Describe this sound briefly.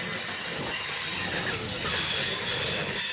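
Loaded coal hopper cars rolling past, their steel wheels squealing on the rails in several thin, steady high pitches over a continuous low rumble.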